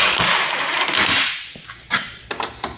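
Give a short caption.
Impact gun run in a series of short, irregular bursts, tightening the bolts on a radiator and fan shroud assembly.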